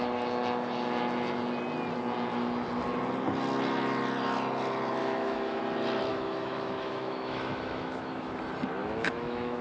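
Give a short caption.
HSD Super Viper 105 mm electric ducted fan RC jet whining in flight, a steady multi-toned whine whose pitch slides slowly lower.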